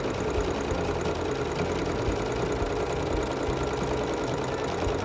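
Singer Patchwork 7285 sewing machine running steadily at speed, stitching through layered cotton fabric and felt.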